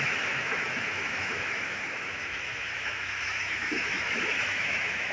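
Sea waves washing on the shore, a steady surf that eases off and swells again about three and a half seconds in.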